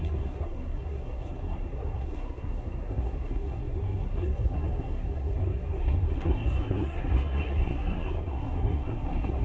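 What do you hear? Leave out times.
Passenger train running on the rails, a steady low rumble heard from inside the carriage.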